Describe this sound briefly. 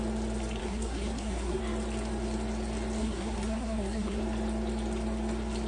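Pork belly frying in a wok of hot oil, with scattered crackles and pops over a steady droning hum.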